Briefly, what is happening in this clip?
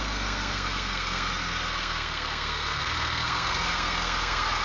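A motor vehicle on the move.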